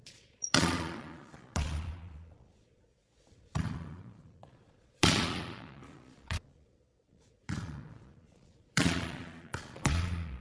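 A volleyball struck back and forth by two players: a series of sharp hand-and-forearm smacks on the ball, about one every second or so, each ringing out in a long echo around the gymnasium hall.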